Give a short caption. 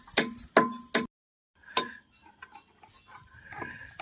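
Hand tools tapping and clinking on battery terminals and cable clamps.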